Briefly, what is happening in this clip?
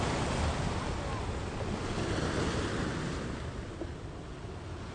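Steady rushing noise like ocean surf.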